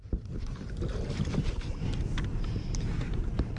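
Wind buffeting the camera microphone, a steady low rumble, with scattered knocks and rustles from the fish and the camera being handled in a small boat.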